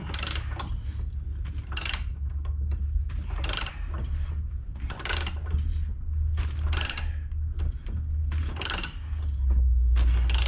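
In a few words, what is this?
ratchet wrench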